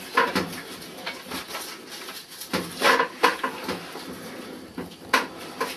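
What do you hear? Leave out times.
Firewood being loaded into a wood-burning sauna stove: irregular clunks and clatters of logs knocking against the metal firebox and each other.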